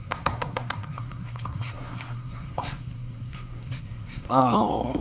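Small pet dog vocalizing, with a falling whine near the end, over light clicking sounds.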